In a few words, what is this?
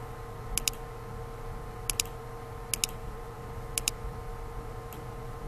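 computer mouse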